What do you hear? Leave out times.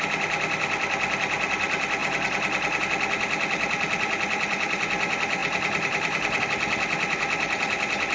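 Multi-needle embroidery machine sewing a tack-down stitch.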